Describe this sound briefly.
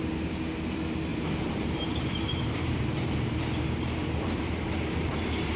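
A scooter or motorcycle engine running steadily as a low, even hum.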